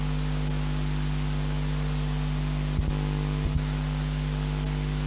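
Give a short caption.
Steady electrical mains hum, with a few short low thumps a little after the midpoint.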